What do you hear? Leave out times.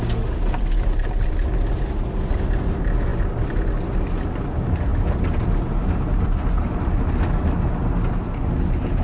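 Vehicle driving on an unplowed, snow-covered dirt road: a steady low rumble of tyres and drivetrain.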